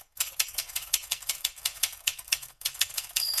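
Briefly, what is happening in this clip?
Manual typewriter typing in fast runs of sharp key strikes with short pauses between them.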